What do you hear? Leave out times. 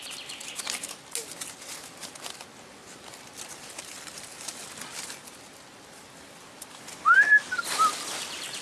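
Dry twigs and tinder rustling and snapping faintly as they are pushed into a fire lay by hand.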